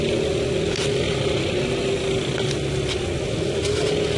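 Competition ATV engines running in the distance, the engine note fading away and then swelling again near the end, with a few sharp clicks.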